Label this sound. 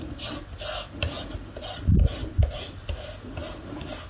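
hand rubbing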